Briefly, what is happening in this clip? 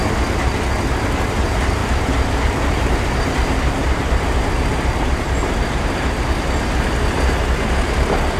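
Vintage diesel locomotive hauling a passenger train past: a steady low engine and rolling rumble as the coaches go by, with a few faint wheel clicks over the rail joints.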